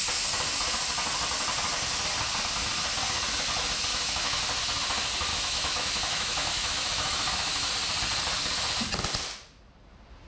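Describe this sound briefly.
Oxy-fuel track cutting torch hissing steadily as its cutting jet burns through the steel edge of a loader bucket.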